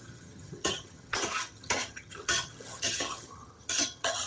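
Fingers scraping and tapping a stainless steel plate: a string of short, irregular metallic scrapes and clicks, roughly two a second, as the last food is wiped off the plate.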